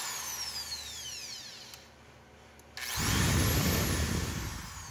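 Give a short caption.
INGCO ED4508 450 W corded electric drill running with an empty chuck in five short bursts on its variable-speed trigger, the motor whine wavering in pitch with trigger pressure and winding down each time the trigger is released.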